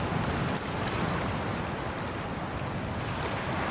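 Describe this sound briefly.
Sea waves breaking and washing over a rocky shore.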